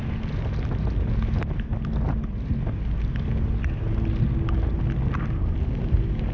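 Wind buffeting the camera's microphone on an open boat at sea: a loud, steady low rumble with faint ticks and splashes over it.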